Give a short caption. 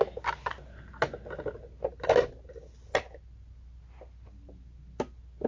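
Hess plastic toy RV and its small vehicles being handled: a run of plastic clicks and clatter.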